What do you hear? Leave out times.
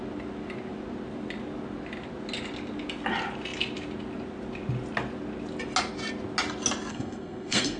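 Metal fork clicking and clinking against a ceramic plate.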